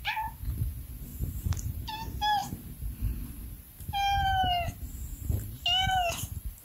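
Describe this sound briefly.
Black long-haired domestic cat meowing repeatedly.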